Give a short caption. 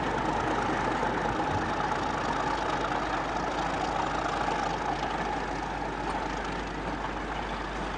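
British Rail Class 31 diesel-electric locomotive, with its English Electric V12 engine, running past at close range hauling a freight train, together with the wheels of its wagons on the rails. The sound swells as the locomotive draws level and eases off as the wagons follow.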